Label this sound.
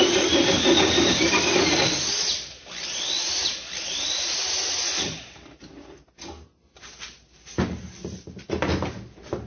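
cordless drill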